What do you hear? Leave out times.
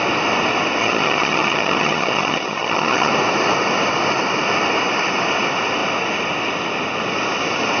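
Gulf of Mexico surf breaking and washing up a sandy beach: a steady rush of whitewater that swells and eases as successive waves come in.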